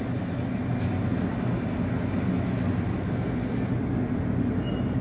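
Steady low hum and rumble of a large indoor space's background noise, most like ventilation or air-conditioning running, with no distinct events.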